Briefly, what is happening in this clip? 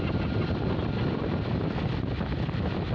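Steady low rumble of a small vehicle's engine and road noise while riding, mixed with wind buffeting the microphone.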